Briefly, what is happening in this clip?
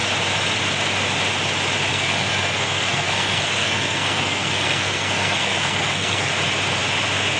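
Borewell drilling rig running steadily, a low engine hum under a loud hiss.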